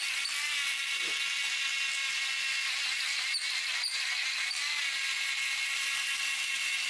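Small motor of a plush toy rat whirring steadily as it scoots across the tile floor, broken a few times by brief clicks.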